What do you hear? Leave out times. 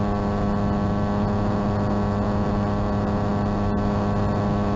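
Onboard sound of small electric RC planes in flight: motor and propeller whine over wind rush, the whine sliding down and back up in pitch.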